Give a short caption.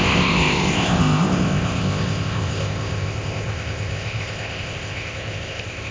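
Heavy diesel truck engine working under load as the truck pulls away uphill, the engine sound fading steadily as it moves off.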